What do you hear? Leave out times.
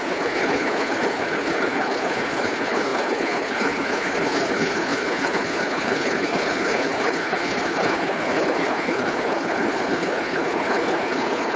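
Niigata 6L28HX six-cylinder medium-speed marine diesel engine running steadily, freshly started after a major overhaul.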